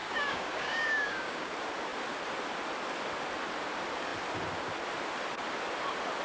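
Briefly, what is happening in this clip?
Rushing river water running over rocky rapids, a steady hiss.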